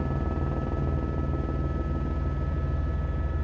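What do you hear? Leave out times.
A helicopter in flight: a loud, steady drone of engine and rotor, a deep rumble with a few steady whining tones above it.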